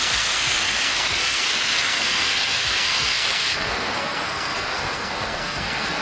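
Steady rush of running water. About two-thirds of the way through it changes abruptly to a duller, less hissy rush.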